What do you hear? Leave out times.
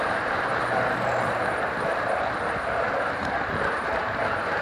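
Model steam train running on its track, heard up close from a car behind the tender: a steady whirring rumble of the locomotive's motor and the wheels on the rails.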